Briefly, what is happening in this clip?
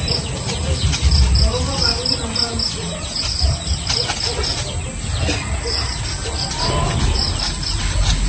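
Goats, a nanny and her kids, bleating a few times.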